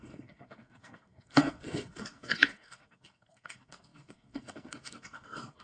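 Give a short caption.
Close-up eating sounds of people eating boiled dumplings with chopsticks: soft chewing and lip smacking.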